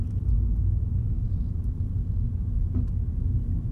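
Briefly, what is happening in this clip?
Car engine heard from inside the cabin, idling at a standstill.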